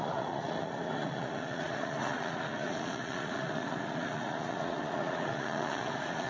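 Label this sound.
aircraft engine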